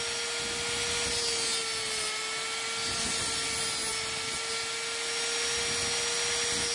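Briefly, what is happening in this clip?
High-speed rotary tool with a small abrasive cut-off disc running at a steady whine, grinding against the splined sprocket shaft of an engine. Its pitch dips briefly a few times as the disc bears on the metal, over a constant rasping of abrasive on steel.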